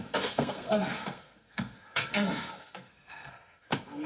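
A man's voice making indistinct sounds without clear words, over the steady hiss of an early sound-film soundtrack. A sharp click comes about two seconds in and another near the end.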